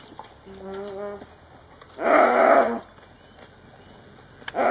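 Antelope calling out in distress as wild dogs pull it down: two loud, harsh bawls, each under a second and about two and a half seconds apart, after a shorter, quieter steady call about half a second in.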